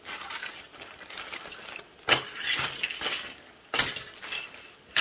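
A plastic zip-lock bag rustling as 3D-printed plastic parts are rummaged through and taken out, with a few sharper knocks and clatters about two and a half, four and five seconds in.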